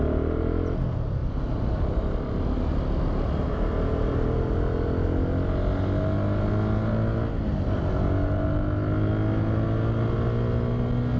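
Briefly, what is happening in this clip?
Benelli 150S single-cylinder four-stroke engine accelerating hard through the gears.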